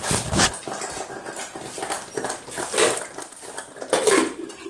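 Thick spinach gravy spattering in a pot on the stove, with several sharp pops and splats, and a metal pot lid clattering as it is handled near the end.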